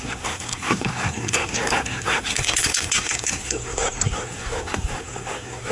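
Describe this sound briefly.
Husky panting rapidly and steadily.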